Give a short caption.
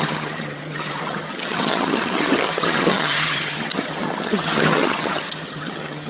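Small waves washing on a pebble shore.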